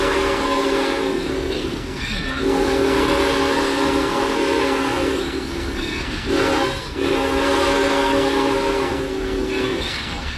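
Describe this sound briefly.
A train sounds its horn, a chord of several notes, in two sets of the grade-crossing signal: long, long, short, long. A low rumble runs underneath.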